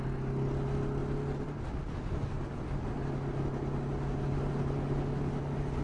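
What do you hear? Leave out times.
Inline-four engine of a 1996 Kawasaki Ninja ZX-11 holding a steady note at highway cruising speed, under heavy wind rush.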